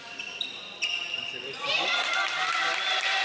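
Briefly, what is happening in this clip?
Badminton rally in a large hall: sharp racket strikes on the shuttlecock and shoe squeaks on the court floor, with echo.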